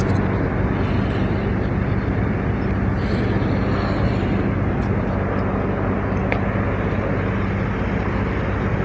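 Steady low engine hum over a constant wash of road traffic noise, with no rise or fall.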